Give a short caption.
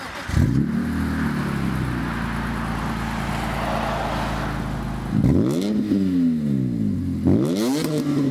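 2006 BMW M3's 3.2-litre inline-six revving through a custom Magnaflow straight-pipe exhaust while parked.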